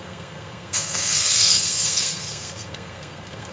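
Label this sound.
air pump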